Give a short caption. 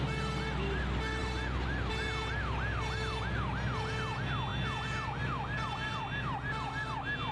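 Fire truck sirens.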